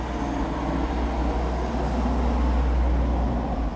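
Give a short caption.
Road traffic.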